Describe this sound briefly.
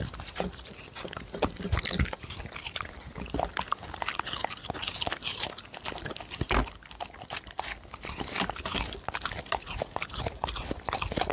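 Two dogs chewing and crunching slices of Korean melon (chamoe), a steady run of irregular wet clicks.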